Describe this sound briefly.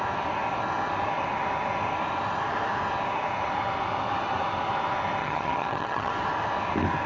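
Handheld electric heat gun running steadily.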